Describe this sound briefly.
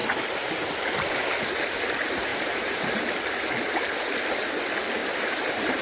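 Steady rushing of flowing water, with a few faint clicks and knocks scattered through it.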